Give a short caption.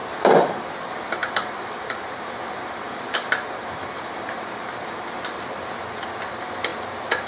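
A screwdriver working on the distributor's rotor screws, giving scattered small metallic clicks and taps.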